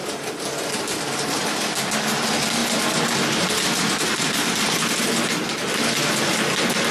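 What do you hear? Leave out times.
N-scale model train running through a curve, its wheels rattling in fast clicks over the rail joints and points.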